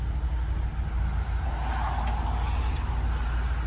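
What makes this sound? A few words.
motorcycle engine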